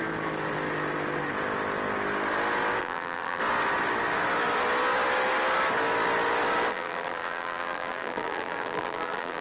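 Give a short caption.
Matchless G50 single-cylinder four-stroke racing engine being ridden hard.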